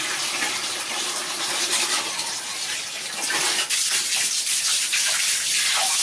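Water from a hose running into a plastic bucket, a steady splashing pour. From about three and a half seconds in, irregular sharper splashes and slaps join it as a small monkey jumps down onto the wet concrete.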